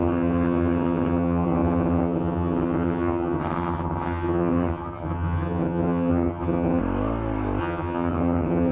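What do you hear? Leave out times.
2021 Honda CRF450RL's single-cylinder four-stroke engine through a Yoshimura RS-4 full exhaust, ridden on a dirt trail with the engine note rising and falling again and again as the throttle is worked and gears are changed.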